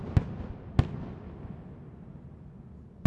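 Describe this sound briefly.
Aerial fireworks shells bursting overhead as sharp bangs.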